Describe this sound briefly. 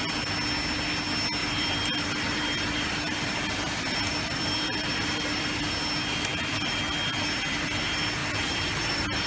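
Heidelberg Speedmaster CD 102 five-colour offset press with coating unit running: a loud, steady machine noise with a low hum and two high steady whines.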